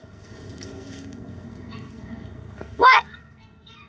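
A low, faint background rumble, then about three seconds in a single short, high child's vocal sound that rises and falls in pitch.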